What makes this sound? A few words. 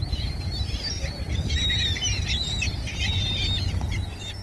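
gull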